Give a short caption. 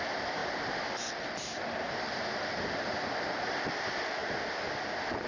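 Typhoon-force wind and heavy driving rain: a loud, steady rush of noise that shifts in tone a couple of times.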